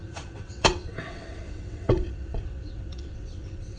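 Crockery clinking as soup is ladled into white ceramic bowls: two sharp knocks with a short ring, the louder about a second in and another about two seconds in, and a few lighter taps between.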